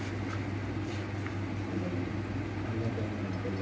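A steady low machine hum, with a few faint ticks about a second in.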